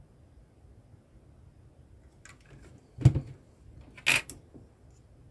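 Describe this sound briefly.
Plastic LEGO bricks clicking and tapping as they are handled and pressed together, in scattered single clicks.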